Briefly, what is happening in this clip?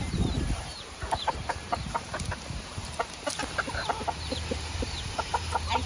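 Backyard chickens clucking.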